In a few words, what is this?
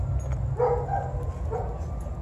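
dog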